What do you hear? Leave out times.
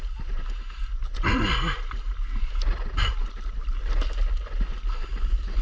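Paddle strokes splashing and water gurgling against a paddleboard, in irregular dips, over a steady low rumble on the microphone.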